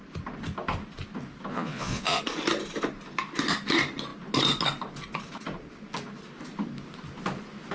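A glue brush stroking and scraping over denim in quick scratchy strokes, with light clicks and knocks of handling on the worktable; the strokes are thickest and loudest in the middle.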